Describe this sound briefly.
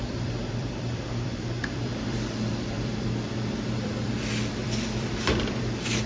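Steady low mechanical hum of commercial kitchen equipment.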